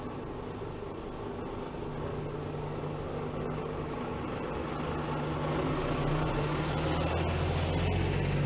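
Iveco S-Way 510 truck's Cursor 13 six-cylinder diesel engine running steadily, growing louder toward the end.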